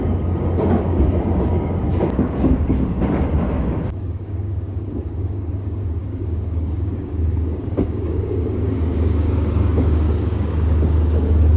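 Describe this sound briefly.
Train running noise heard from inside a diesel railcar: wheels rolling on the rails with a clickety-clack of rail joints.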